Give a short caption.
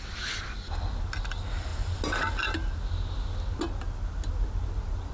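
Small metal camping kettle clinking.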